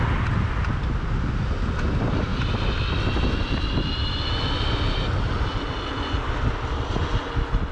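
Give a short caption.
Electric scooter at speed on a track, its motor giving a high-pitched whine that rises and falls with speed, over heavy wind rumble on the microphone.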